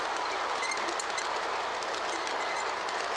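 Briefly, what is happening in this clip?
G scale model freight cars rolling past close by: a steady noise of wheels running on the track, with faint light clicks mixed in.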